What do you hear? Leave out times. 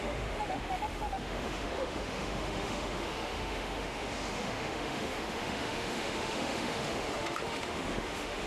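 Steady rushing of wind and surf on a beach, loud on the microphone.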